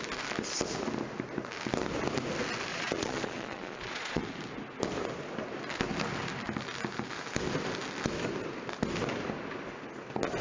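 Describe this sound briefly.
Many fireworks going off at once: a dense, near-unbroken barrage of bangs and crackling, with sharper cracks standing out here and there.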